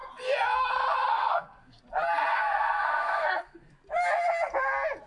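A man screaming in anguish: three long, high-pitched cries and a short one near the end, with brief breaths between.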